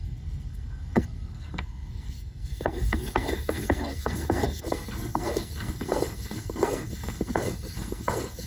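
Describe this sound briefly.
Long thin wooden rolling pin (oklava) rolling bread dough out on a floured wooden board.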